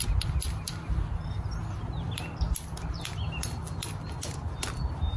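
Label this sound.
flintknapping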